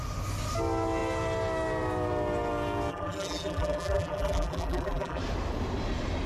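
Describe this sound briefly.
Norfolk Southern freight locomotive's air horn sounding a chord.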